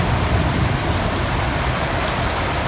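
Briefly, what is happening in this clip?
Steady rain falling, a continuous even hiss, with gusts of wind rumbling low on the microphone.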